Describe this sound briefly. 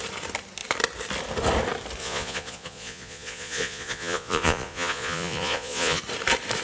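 Hands squeezing and crumbling chunks of purple-dyed gym chalk dusted with cornstarch: dense crunching and crackling that swells with each squeeze.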